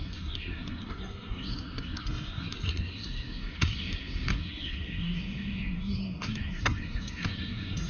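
Wild songbirds chirping and singing faintly in the surrounding woods, with a faint low hum about five seconds in. Near the end come a few sharp clicks of a bird pecking and picking at peanuts and seed on the feeder tray.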